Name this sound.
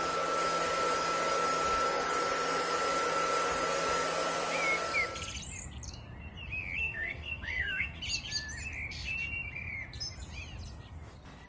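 hair dryer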